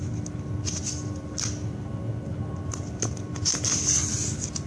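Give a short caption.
Small clicks, taps and a short crinkling rustle of plastic drinking straws and double-sided tape being handled in craft work.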